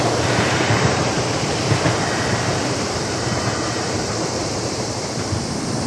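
Steady outdoor background hiss, brightest in the upper register, with the faint sound of a departing electric train dying away in the first seconds.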